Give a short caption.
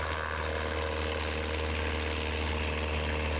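Van's RV-6A light airplane's four-cylinder Lycoming engine and propeller running steadily.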